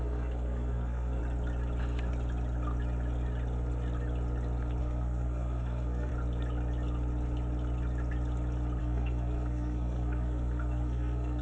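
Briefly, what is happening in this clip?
Aquarium air stone bubbling steadily, a dense stream of air bubbles fizzing and popping at the water, over a steady low mechanical hum from the tank's equipment.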